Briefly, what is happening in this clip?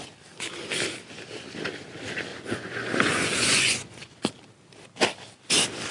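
Camping gear's fabric being handled: rustling and scraping in irregular bursts.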